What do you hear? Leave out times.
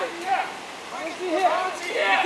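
A handful of scattered blank rifle shots from WW2 reenactors' rifles.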